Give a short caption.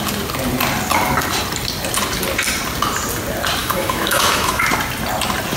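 German Shepherd puppy licking and mouthing small pieces of ice on a hardwood floor: faint, irregular clicks and wet ticks.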